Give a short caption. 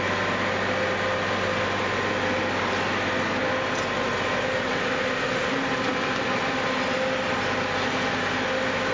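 Tractor-drawn TMR mixer wagon running as it discharges chopped green fodder through its side door: the tractor engine and the wagon's mixing machinery make a steady mechanical hum with a few constant whining tones.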